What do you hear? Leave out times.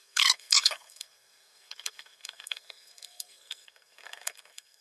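Light clicks, taps and scraping of small metal parts and hand tools being handled while an angle grinder's gear head is reassembled.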